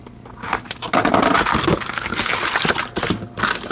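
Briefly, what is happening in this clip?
Irregular crinkling, rustling and light clicks of plastic wrap, cardboard and foil wrappers as a sealed box of hockey cards is unwrapped and opened and its foil packs are pulled out.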